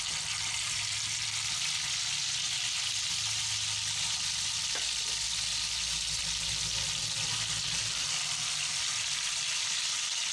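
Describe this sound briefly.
Marinated lizardfish pieces frying in hot oil in a metal wok.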